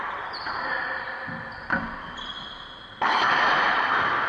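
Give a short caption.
Racquetball being hit during a rally.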